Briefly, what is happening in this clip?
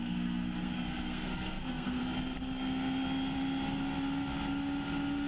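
BMW S1000RR's inline-four engine running hard at highway speed.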